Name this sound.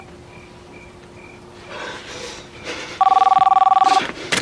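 telephone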